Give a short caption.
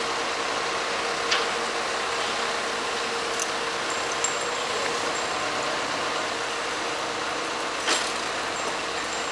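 Diesel truck engine running steadily to power a truck-mounted loader crane, with a steady hum and occasional sharp knocks as the load is handled.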